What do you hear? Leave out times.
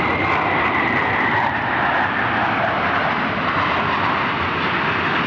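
Jet noise from a formation of F-16 Fighting Falcon fighters flying overhead.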